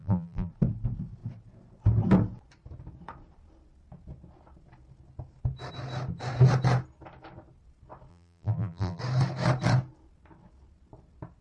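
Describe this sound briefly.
Cordless drill driving screws into particleboard furniture panels.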